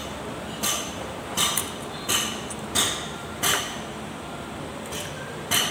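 Metal clicks and clinks from a box wrench, screwdriver and rocker arms as the valve tappet clearance is set on a two-cylinder diesel engine's cylinder head. Short sharp ticks come every half second to a second, with a pause of about two seconds past the middle and two close together near the end.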